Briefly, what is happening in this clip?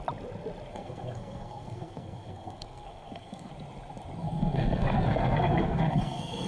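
Scuba diver breathing through a regulator underwater.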